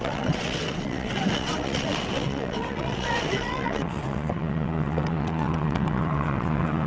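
Background chatter of people's voices, with a steady low hum that gets louder about halfway through.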